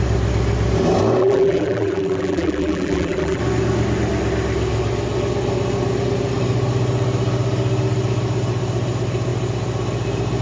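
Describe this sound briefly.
2010 Shelby GT500's supercharged 5.4-litre V8 idling steadily, revved in five quick throttle blips that each rise and fall.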